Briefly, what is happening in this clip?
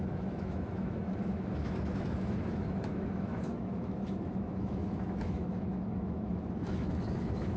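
Nissan Diesel ADG-RA273MAN city bus on the move, heard from inside the cabin: its diesel engine and running gear make a steady low hum that holds level throughout.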